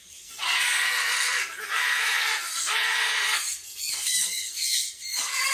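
Moluccan (salmon-crested) cockatoo screaming: loud, harsh screeches starting about half a second in, three long ones followed by several shorter ones.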